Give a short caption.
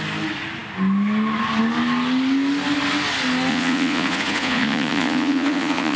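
BMW E30's 2.7-litre straight-six held at high revs while the rear tyres spin and squeal in a smoky burnout and donuts.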